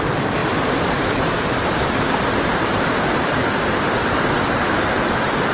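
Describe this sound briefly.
Small mountain stream rushing over rocks: a steady, even water noise.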